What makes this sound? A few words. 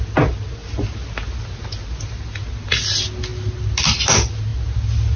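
handling noise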